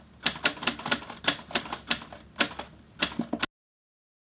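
Sharp clicks in an uneven run, about four or five half a second in small groups, stopping about three and a half seconds in, followed by dead silence.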